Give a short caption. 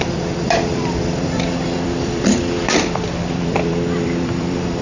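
Softball bat hitting pitched balls.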